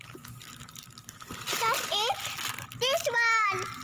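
A young child's high voice: two short vocal sounds about two seconds in and a longer, louder one near the end. Before them, faint rustling of plastic snack packets being handled.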